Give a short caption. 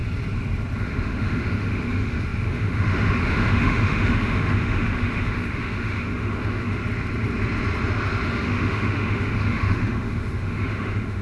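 Wind of a paraglider's flight rushing over the harness-mounted camera's microphone.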